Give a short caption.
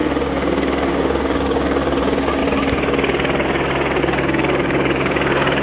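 Police rescue helicopter hovering overhead with a rescue line lowered, its rotor and engine running steadily.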